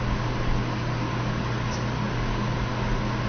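Steady low hum with an even hiss over it: constant room background noise.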